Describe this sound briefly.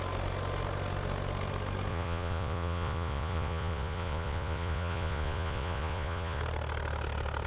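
Small vintage diesel tractor engine running steadily under load while pulling a mounted plough through the soil, its low beat holding an even pitch with only slight shifts.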